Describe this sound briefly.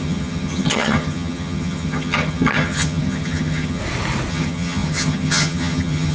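A hand brushing loose colour particles off drawing paper.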